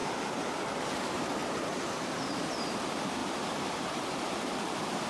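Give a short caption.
Shallow river running over stones: a steady rush of water.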